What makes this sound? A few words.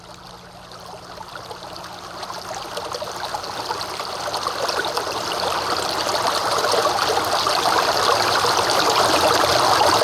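running water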